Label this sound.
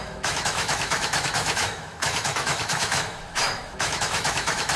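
percussion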